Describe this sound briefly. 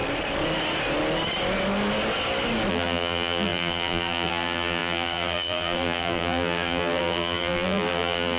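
Race car engine heard from inside the cockpit, revving up and down again and again through gear changes and corners. A steady high-pitched whine runs alongside it.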